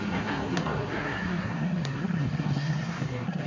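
Road traffic: a steady low rumble from a motor vehicle engine running close by, with faint voices and a few light clicks over it.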